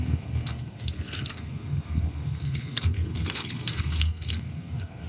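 Outdoor rustling and crackling in two bursts, one about a second in and a longer one from about three to four and a half seconds in, over a steady low rumble.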